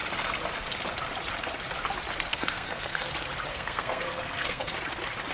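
Dissolved fertilizer solution poured from a plastic bucket into a stainless-steel sprayer tank: a steady gushing and trickling of liquid as the tank fills.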